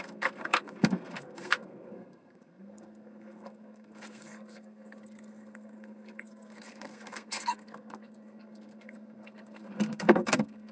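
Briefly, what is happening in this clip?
Steady low hum broken by three short bursts of clattering, like small hard objects or keys being handled.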